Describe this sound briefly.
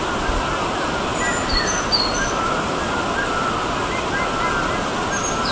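Birds calling over a steady background hiss. Short chirps run throughout, with occasional thin high notes.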